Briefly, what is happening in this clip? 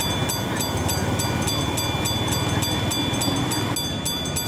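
Miniature ride-on train running along its track, a steady rumble throughout.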